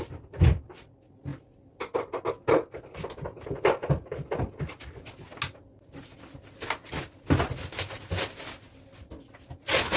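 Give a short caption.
Irregular knocks, clicks and rubbing from wood-effect panels of a wall-hung cabinet being handled and its mirror door being fitted.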